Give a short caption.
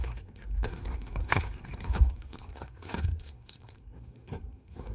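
Cardboard hanger box torn open and the plastic wrap torn and crinkled off a stack of trading cards, in repeated noisy bursts.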